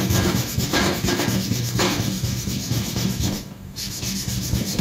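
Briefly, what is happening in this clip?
Dental cotton roll rubbed back and forth in rapid short strokes over oil pastel on drawing paper, blending the colour.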